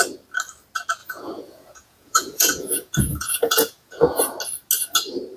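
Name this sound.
thread tap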